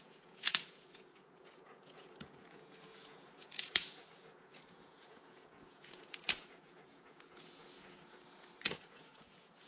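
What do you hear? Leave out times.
Dry twigs snapping and crackling as kindling is broken and fed into a small campfire.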